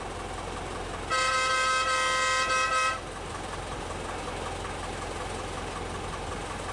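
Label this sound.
train whistle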